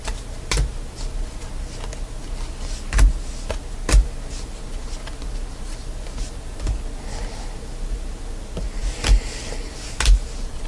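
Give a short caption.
A stack of 2016 Panini Phoenix football cards being thumbed through by hand, one card at a time. It gives a few sharp clicks and snaps at irregular intervals, with faint rustling of the cards between them.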